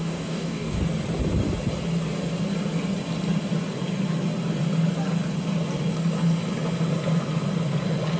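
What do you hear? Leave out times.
Hydraulic high-speed paint disperser running, its electric motor driving the mixing shaft in a drum of paint.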